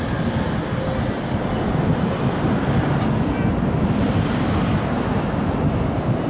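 Tokyu 5000 series electric train running across a steel girder bridge: a steady low rumble, mixed with wind buffeting the microphone.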